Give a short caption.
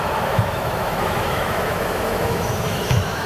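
Volleyball rally in a large hall.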